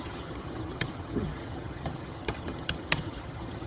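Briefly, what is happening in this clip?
Irregular computer keystrokes and clicks while an equation is edited in a word processor.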